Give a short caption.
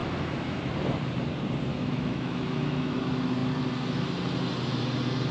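Car engine and tyre noise while driving.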